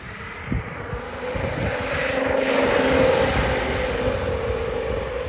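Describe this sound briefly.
Traxxas E-Revo 2.0 RC monster truck running flat out on pavement: the brushless motor and geartrain give a high whine, with tyre noise on the asphalt.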